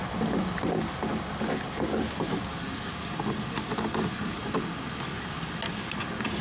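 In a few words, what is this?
puppy chewing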